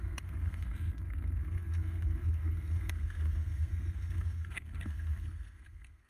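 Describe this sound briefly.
Wind rush and road rumble on a bicycle-mounted action camera while riding, a heavy steady low roar with scattered small knocks and rattles from the mount.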